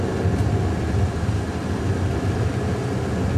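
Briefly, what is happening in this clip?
Engine and road noise of a moving car heard from inside the cabin, a steady low drone.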